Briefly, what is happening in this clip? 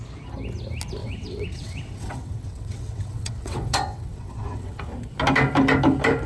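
Kitchen knife rough-chopping celery, onion and carrots on a wooden butcher-block board: irregular sharp knife strikes against the wood.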